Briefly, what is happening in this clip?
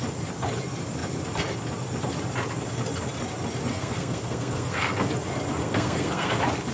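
Narrow-gauge steam locomotive 'Tom Rolt' moving slowly along yard track: a steady low rumble with scattered clicks and knocks from the wheels running over rail joints.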